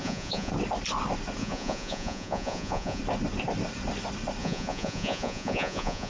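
Close-up chewing of a mouthful of rice and grilled chicken: faint, irregular small clicks and smacks of the mouth, several a second.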